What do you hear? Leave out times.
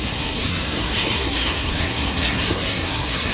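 Spinning reel being cranked steadily as a small hooked fish is reeled in, giving a soft, even whir with faint water lapping.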